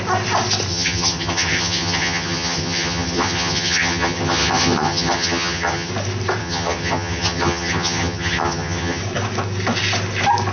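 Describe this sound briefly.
Puppies whimpering and yipping.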